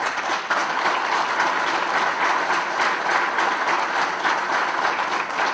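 Audience applauding: many people clapping at once, starting abruptly, holding steady and beginning to die down near the end.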